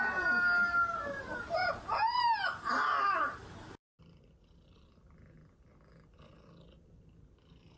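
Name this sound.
pet animal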